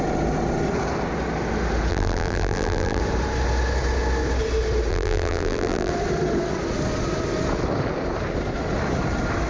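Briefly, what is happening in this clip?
Sodi kart's engine running hard, heard from the driver's seat.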